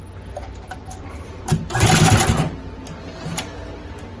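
Consew 369RB-2 double-needle post-bed sewing machine running a short burst of stitches about two seconds in, over a low steady hum. Light clicks come from the machine and the material being handled.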